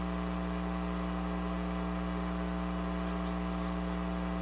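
Steady electrical mains hum with a stack of buzzing overtones, unchanging throughout.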